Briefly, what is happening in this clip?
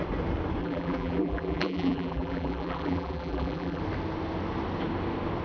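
Liebherr long-reach demolition excavator working, its engine and hydraulics running with a steady drone. Its demolition jaws crunch into concrete and brickwork, with scattered cracks and clatter of breaking masonry.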